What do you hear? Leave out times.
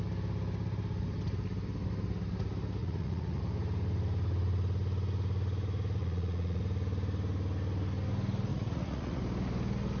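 Porsche 936 Junior children's car's small engine starting from cold.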